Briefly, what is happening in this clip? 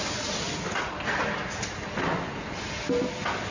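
Pallet conveyor assembly line and factory floor noise: a steady hiss of machinery broken by irregular knocks and clanks.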